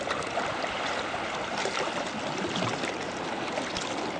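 Sea water lapping and trickling around a sea kayak, with scattered short, sharp splashes.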